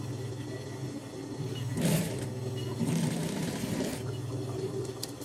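Sewing machine motor humming steadily as patchwork pieces are fed and stitched. Fabric rustles twice in the middle as the pieces are handled.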